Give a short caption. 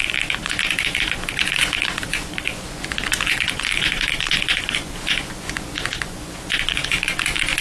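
Fast, continuous typing on a gasket-mounted Ginkgo65 mechanical keyboard with stock, broken-in Novelkey Cream linear switches, a polycarbonate plate, plate and case foam, and GMK ABS keycaps: a dense stream of keystrokes broken by a few brief pauses.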